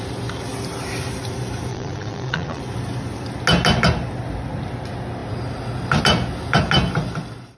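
Diced raw chicken frying in oil in a nonstick saucepan, a steady sizzle, stirred with a wooden spoon that scrapes and knocks against the pan in two bursts, about three and a half seconds in and again a couple of seconds later. The sizzle cuts out for a moment near the end.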